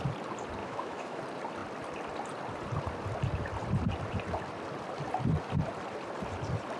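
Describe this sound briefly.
A shallow creek running steadily over stones.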